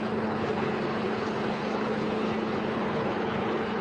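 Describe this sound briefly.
Heavy truck diesel engine running at a steady, unchanging pitch.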